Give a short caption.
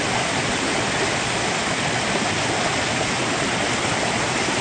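Small rocky mountain stream rushing over stones and little cascades, running after a rain shower.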